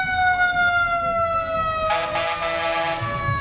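Fire truck siren: a single loud wail that has just wound up and now slowly falls in pitch. About one and a half seconds in, a harsh blast lasting about a second sounds over it.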